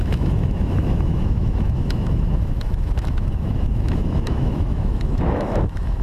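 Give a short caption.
Mountain bike rolling fast down a dirt forest trail: a steady low rumble of wind buffeting the microphone and tyres on dirt, with scattered sharp rattling clicks from the bike.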